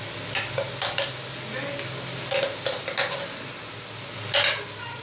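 Slotted wooden spatula stirring and scraping onion-tomato masala in an aluminium pot, with about six sharp knocks against the pot, the loudest near the end, over a low sizzle of the frying masala and a steady low hum.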